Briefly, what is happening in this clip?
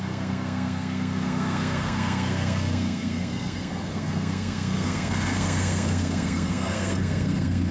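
A train moving through the station.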